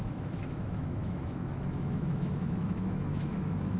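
Hyundai HB20's 1.0 turbo three-cylinder engine pulling at full throttle, heard from inside the cabin mixed with road and wind noise, a steady low drone as the car accelerates hard.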